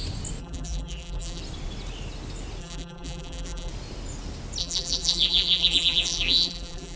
Genappe, Belgique - Common Chaffinch
The basic warbling of the Common Chaffinch in the woods.